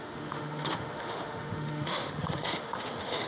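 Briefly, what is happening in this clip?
Scattered sharp crackles and clicks over a steady low hum, in the open near active lava flows and fountains. The crackling fits a cooling lava crust cracking; the hum's source is not shown.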